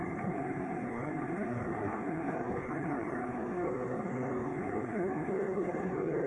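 Steady cabin noise of a Boeing 767-400ER taxiing, its jet engines running at low thrust as heard from inside the cabin.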